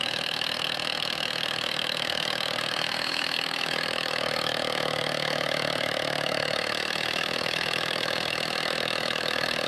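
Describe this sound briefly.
Hilti rotary hammer drill with a 1 1/2-inch bit hammering and boring into sandstone, running steadily.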